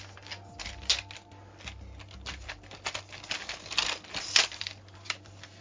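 Telescoping ring-light tripod stand being handled and adjusted: irregular clicks and clacks of its leg sections and locks being worked.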